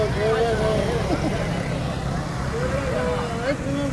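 Raised voices of several people, high-pitched and strained, over a steady low rumble of street noise.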